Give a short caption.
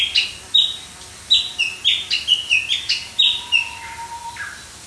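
A bird calling in rapid, high trills.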